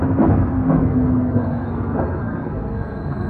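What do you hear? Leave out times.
Passenger train rolling slowly as it pulls in to stop at a station, heard from inside the carriage: a steady rumble of wheels on the track that eases off.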